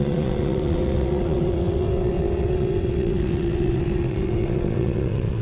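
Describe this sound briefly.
Motorcycle engine running under way, its pitch slowly rising and falling several times as the throttle opens and closes, with steady road and wind noise underneath.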